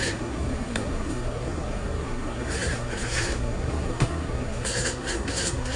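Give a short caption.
Felt-tip marker writing on paper: faint runs of short scratchy strokes in four spells with pauses between.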